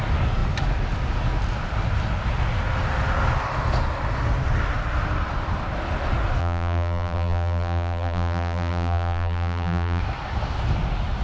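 Steady wind noise on the microphone of a bicycle ridden at speed, heaviest in the low end, with a steady rush of road noise and a few faint ticks.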